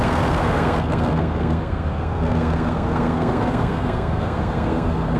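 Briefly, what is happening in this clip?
Onboard sound of a 1250 mm RC Hawker Tempest model plane in flight: wind rushing over the microphone with the drone of its electric motor and propeller, the pitch shifting with throttle.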